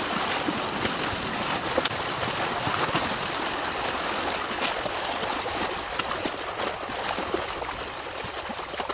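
Creek water rushing through a freshly breached beaver dam, a steady gushing flow, easing slightly toward the end. A few brief sharp clicks sound over it.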